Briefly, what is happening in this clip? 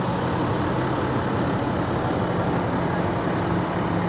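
Utility bucket trucks' engines running steadily close by, with a low engine hum under a broad rumble of traffic noise.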